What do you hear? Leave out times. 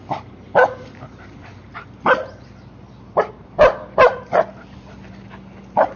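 Young Samoyed barking in short, sharp barks, about sixteen in all, irregular and often in quick pairs, alarm barking at something moving across the street.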